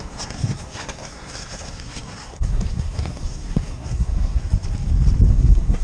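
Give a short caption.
Horse's hoofbeats on soft grass with tack jingling, heard from the rider's saddle.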